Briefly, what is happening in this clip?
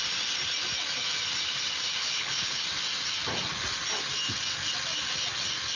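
Angle grinder running with its abrasive disc grinding against a Yamaha RXZ engine case: a steady high whine over a constant grinding hiss.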